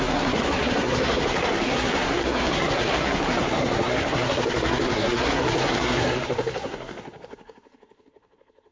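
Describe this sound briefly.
Helicopter rotor chopping in a fast, even pulse over a steady engine hum and a thin high whine.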